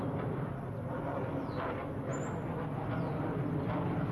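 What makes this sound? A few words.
jet engine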